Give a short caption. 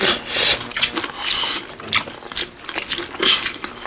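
Close-up eating sounds from several people: chewing with many short, irregular crunches as crispy deep-fried pork belly (bagnet) and rice are bitten and chewed.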